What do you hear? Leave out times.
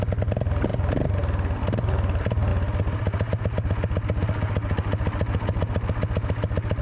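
A 212 cc single-cylinder four-stroke motorized-bicycle engine idling steadily.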